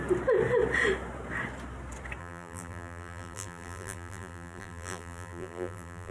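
A woman's brief laugh, then quiet eating: faint, scattered clicks of chewing and chopsticks over a steady low hum.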